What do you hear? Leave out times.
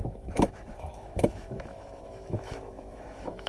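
Knocking and clattering of hands and gear in a small wooden fishing boat as a just-landed snapper is stowed in a plastic box.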